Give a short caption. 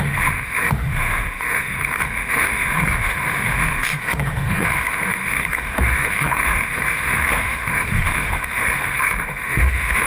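Water rushing along a racing C1 canoe and the splash of its paddle strokes, heard from a camera mounted on the canoe's deck, with a steady low rumble under many short knocks and splashes.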